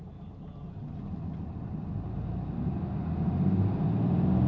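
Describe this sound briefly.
Hino Blue Ribbon II city bus's diesel engine idling steadily.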